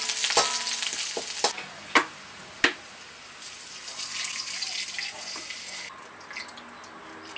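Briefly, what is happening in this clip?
Chopped garlic and dried red chillies sizzling in oil in a stainless steel wok, stirred with a metal spatula.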